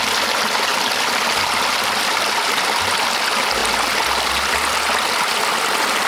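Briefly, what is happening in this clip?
Small mountain creek running, a steady rush of water.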